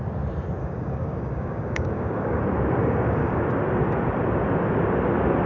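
The CFM56-7 jet engines of a Boeing 737-700 rumble as it touches down, the noise growing louder and brighter from about two seconds in. There is one brief sharp click just before the rise.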